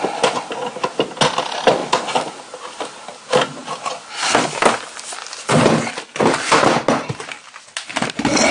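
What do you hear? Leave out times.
Irregular sharp clicks, knocks and rattles of hand work on a Progressive EMS electrical protector's box: stiff electrical wire being bent and pushed toward the terminal block.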